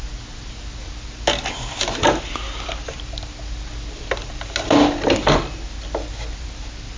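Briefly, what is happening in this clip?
A plywood board being shifted and set down on a miter saw's metal table.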